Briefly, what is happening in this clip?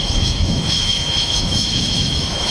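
Chengdu J-20 stealth fighter's jet engines running at taxi power: a steady high whine over an uneven low rumble.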